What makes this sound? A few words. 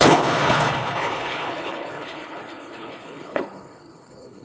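rifle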